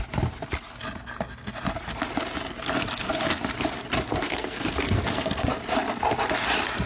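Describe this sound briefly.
A cardboard trading-card box being torn open by hand: a continuous run of paperboard ripping, scraping and crinkling as the flap is pulled back.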